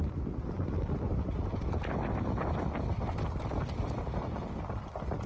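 Wind buffeting the microphone: a steady low rumble with crackling, louder for a second or so about two seconds in.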